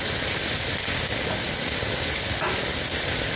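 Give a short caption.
Chicken and dumplings boiling in a pan, the broth bubbling steadily, while a metal slotted spoon stirs under the dumplings and scrapes or knocks the pan a few times.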